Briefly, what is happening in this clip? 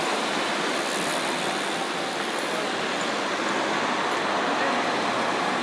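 Street ambience: a steady wash of road traffic noise with indistinct voices of passers-by.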